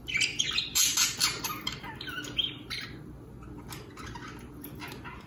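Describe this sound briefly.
Budgerigars chirping and chattering.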